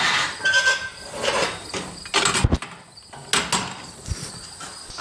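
Steel garage-door torsion tube with its spring being lifted and seated into the bracket cradles: scraping and clanking metal, a short squeak about a second in, and a few sharp knocks past the middle.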